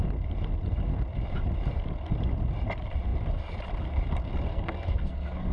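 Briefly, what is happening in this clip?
Mountain bike rolling over a dirt forest trail, picked up through a camera clamped to the seat post: a heavy, steady rumble of tyre and frame vibration with wind buffeting the microphone and scattered small rattles and clicks.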